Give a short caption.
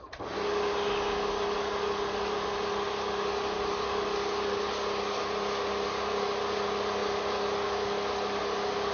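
Electric high-pressure washer running steadily: its motor and pump hum at a constant pitch under the hiss of the water jet on paving tiles, blasting off moss and algae.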